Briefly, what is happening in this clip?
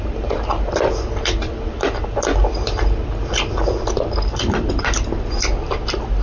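A man chewing a mouthful of food close to the microphone: faint, irregular wet smacks and clicks of the mouth.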